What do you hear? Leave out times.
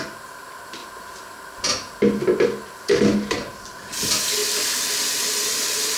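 A few knocks and clatters at a stainless steel sink.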